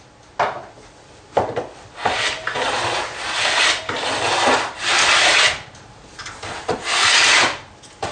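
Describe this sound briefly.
Stanley No. 50 combination plane cutting a bead along the edge of a wooden cladding board: a series of about a dozen rasping strokes of varying length, the last one longer and softer.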